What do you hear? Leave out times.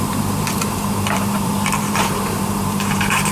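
Light, irregular clicks and taps of small parts of an H0 model locomotive being handled and fitted back into place.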